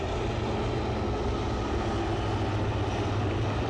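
Formation of HAL Dhruv helicopters with four-blade main rotors flying past, giving a loud, steady rotor and engine drone with a deep hum.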